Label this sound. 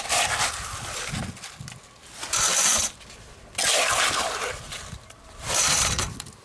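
machine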